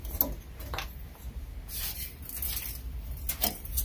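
A few faint clicks and light knocks of hands handling clamped steel blanks and locking clamps at a drill press, over a low room hum.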